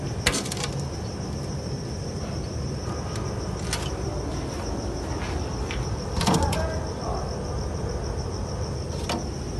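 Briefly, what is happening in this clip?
A steady high-pitched chirring, insect-like, runs throughout.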